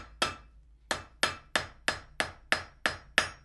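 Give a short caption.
Say-Mak power hammer pounding a hot steel bar in rapid, evenly spaced blows over a steady mechanical noise, drawing out the hook's taper.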